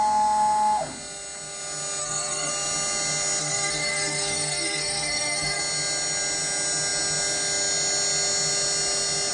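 CNC router running: a steady electric whine from its motors as the gantry moves. The pitch slides down and the sound drops about a second in, then it rises again and settles into a steady whine of several tones.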